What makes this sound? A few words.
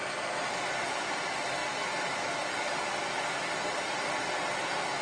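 gas torch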